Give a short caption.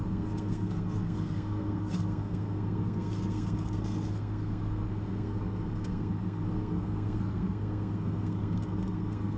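Steady low hum in a workshop, with scattered light scrapes and sharp ticks as a knife edge is worked by hand.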